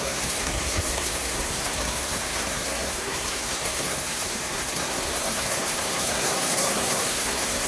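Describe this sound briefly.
Heavy rain pouring steadily onto lawns, trees and a paved road.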